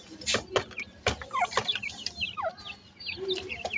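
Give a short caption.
Young grey francolins giving a steady stream of short, falling chirping calls.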